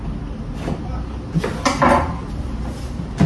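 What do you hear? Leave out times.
Cardboard box being handled and opened by hand: a string of separate knocks, taps and scrapes of hands and cardboard.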